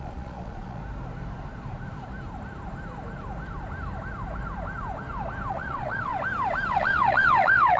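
A siren yelping, its pitch sweeping quickly up and down about three times a second and growing steadily louder, over a low steady rumble.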